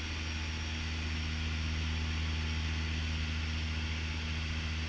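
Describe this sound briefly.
Twin Pratt & Whitney PW123AF turboprops of a Canadair CL-415 heard inside the cockpit: a steady low propeller drone under a constant hiss.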